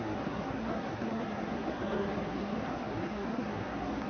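Steady room tone in a lecture room: a constant fan-like hiss with a faint, even electrical hum underneath.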